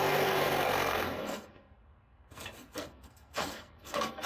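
Cordless impact gun running steadily with a rapid hammering rattle as it backs out a fender bolt, stopping about a second in. A few scattered knocks and rustles follow as the loosened fender is handled.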